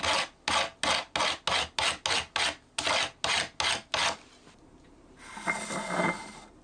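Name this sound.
file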